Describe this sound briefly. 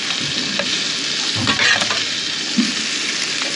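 Snapper fillets frying in butter in a pan.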